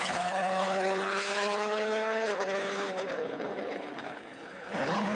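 Toyota Yaris WRC rally car's 1.6-litre turbocharged four-cylinder engine accelerating hard, its pitch climbing steadily until an upshift about two and a half seconds in, then fading as the car pulls away. About a second before the end, another rally car comes in suddenly and loud.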